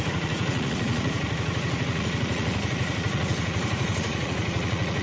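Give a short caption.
High-pressure water jet hissing against a mud-caked tractor tyre and rotavator, over the steady run of a motor with a fast, even pulsing beat.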